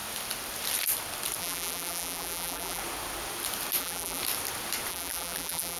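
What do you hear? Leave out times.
Kittens pawing and scrambling at a crinkly fabric tunnel toy: faint, scattered clicks and crinkles.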